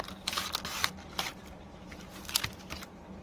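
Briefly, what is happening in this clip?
Replacement phone screen being unpacked: the seal of its cardboard box tearing open amid handling clicks.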